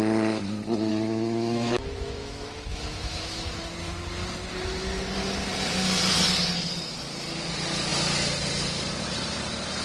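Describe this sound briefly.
Motorcycle engines heard one after another as each bike rides through a hairpin bend. The engine note rises with acceleration and drops back at gear changes and on closing the throttle, with sudden changes where one bike's pass gives way to the next.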